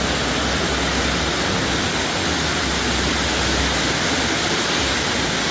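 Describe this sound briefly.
Mother's Yoga Rose Bada Peafowl ground fountain firework spraying sparks from five nozzles with a steady, loud hiss throughout its burn.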